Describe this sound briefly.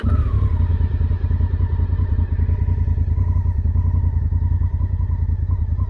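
Honda parallel-twin motorcycle engine being started.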